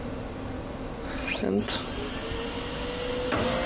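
Brother DCP-1512E laser printer waking up to work: about a second and a half in a short rising whine climbs to a very high pitch as its mechanism spins up, then a faint steady hum sets in and runs on, with one sharp click near the end.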